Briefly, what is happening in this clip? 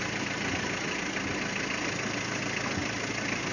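A small fishing boat's engine idling steadily with an even hum.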